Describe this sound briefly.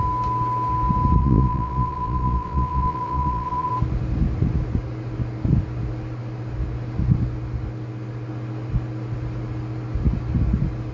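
Abnormal VHS tape audio through a TV's speakers: a low, moaning hum with irregular low surges.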